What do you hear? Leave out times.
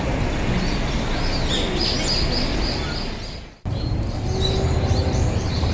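Steady outdoor background noise with small birds chirping now and then in short, high bursts.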